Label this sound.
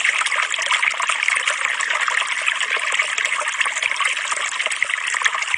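water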